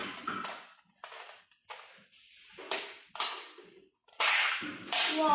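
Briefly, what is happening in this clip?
Sharp clicks and rattles of a small plastic treasure box being handled and opened by hand.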